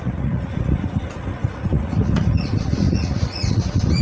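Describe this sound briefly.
Combination spanner working the fog lamp's mounting bolt tight: irregular low knocks and scraping from the tool and bracket.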